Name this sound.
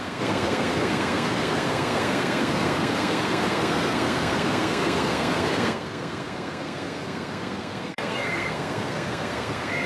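waterfall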